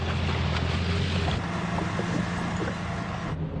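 A tracked tank's engine running steadily: a low drone under a broad hiss. The hiss drops away about three and a half seconds in, leaving the low drone.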